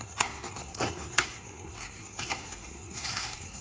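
Small sharp clicks and light rattles from a small plastic container of metal wire crimps being handled and a crimp picked out. A few separate clicks come first, then a quick cluster near the end, with a steady cricket trill behind.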